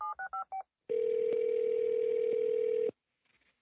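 Touch-tone telephone dialing, a quick run of short key beeps, then about a second in a single two-second ringing tone on a phone line as the call rings through.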